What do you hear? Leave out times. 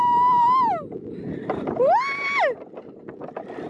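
A rider on an alpine coaster sled screaming.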